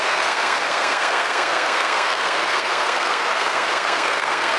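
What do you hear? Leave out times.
A large congregation applauding in a big auditorium.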